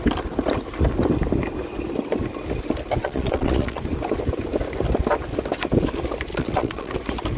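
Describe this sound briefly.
Small motorcycle riding over a rough dirt road, with a low rumble and irregular knocks and rattles as it jolts over the bumps.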